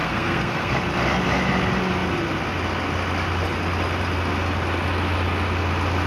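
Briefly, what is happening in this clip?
Diesel engine of a John Deere tractor running steadily, working the hydraulics while a tipping trailer unloads chopped maize.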